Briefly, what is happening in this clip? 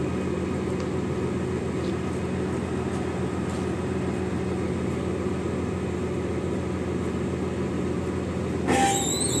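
Hyster reach stacker's diesel engine idling steadily while it holds a container.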